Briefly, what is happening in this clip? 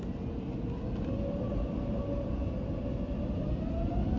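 Airbus A321neo's CFM LEAP-1A turbofan engines heard from inside the cabin, spooling up for the takeoff roll.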